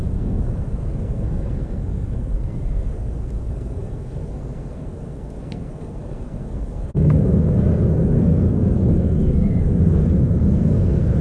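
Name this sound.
wind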